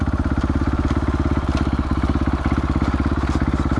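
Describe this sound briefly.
KTM supermoto's single-cylinder engine idling steadily with an even, rapid pulse, not revved.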